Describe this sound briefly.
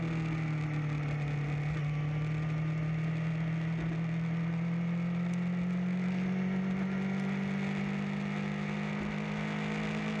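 Racing motorcycle engine, heard from onboard over wind rush.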